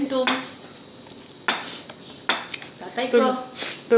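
Cutlery clinking against a dinner plate: three sharp clinks about a second apart, with brief bits of voice at the start and near the end.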